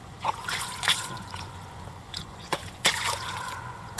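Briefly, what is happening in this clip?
Rubber boots and a rubber suit squelching, slapping and splashing in a wet, muddy clay puddle, with many irregular sharp clicks and slaps of mud and water.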